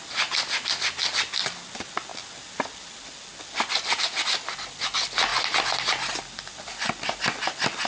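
Folded paper of an origami flapping bird rustling and crackling as hands work it, in three bursts of quick rubbing strokes.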